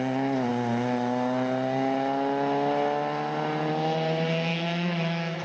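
Rally car's engine pulling hard as the car accelerates away. The pitch dips briefly under half a second in, then climbs steadily until the sound fades at the very end.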